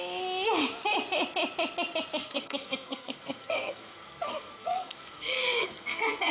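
Laughter: a rising vocal note, then a quick run of short ha-ha pulses falling in pitch for about three seconds, and a second run of laughter near the end.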